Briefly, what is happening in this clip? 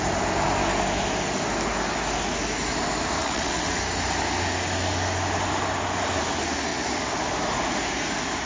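Steady road traffic noise from a line of cars passing on a two-lane highway, tyres and engines, with a low rumble that swells and fades as vehicles go by.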